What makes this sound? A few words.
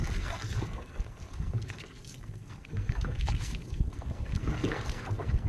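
canoe paddling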